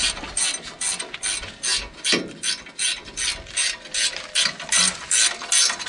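Socket ratchet clicking in repeated strokes as it turns a bolt on a rear brake caliper, the clicks coming faster in the second half. The brake had been found loose and dragging.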